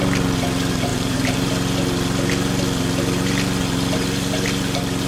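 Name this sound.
water pump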